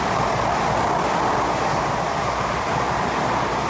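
A passing train's steady rolling noise, loud and even throughout.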